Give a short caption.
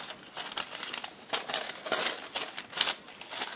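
Sheets of paper rustling and crinkling in quick, irregular rustles as they are handled, folded and turned over by hand.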